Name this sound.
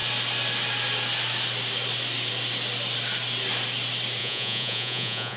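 hiss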